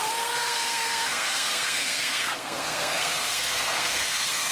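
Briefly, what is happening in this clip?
High-power electric hand dryer blowing at full power.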